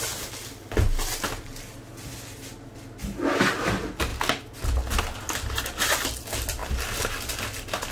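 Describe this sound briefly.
Foil-wrapped packs of Topps Chrome baseball cards being handled and opened by hand: irregular crinkling of wrappers, with clicks and taps of cards and cardboard.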